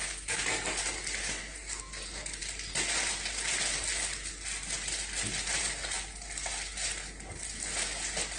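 Plastic wrapper of a packet of wholegrain toasts crinkling and crackling in irregular bursts as it is pulled and twisted by hand, in an effort to get the stubbornly sealed packet open.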